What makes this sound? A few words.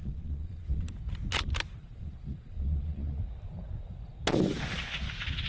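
rifle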